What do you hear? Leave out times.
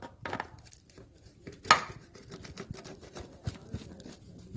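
Pizza being cut: a blade scraping and crunching through the crust in short irregular strokes, with a few sharp knocks scattered through.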